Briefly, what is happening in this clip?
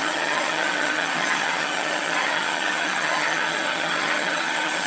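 Electric heat gun running steadily and faintly, a fan whir with a low hum, blown over freshly poured epoxy resin varnish to warm it so it thins, levels out and its bubbles burst.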